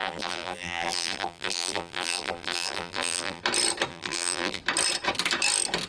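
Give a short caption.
Hand socket ratchet driving a bolt up through a tie-down bracket and jacking rail into a car's chassis. A few separate clicks come first.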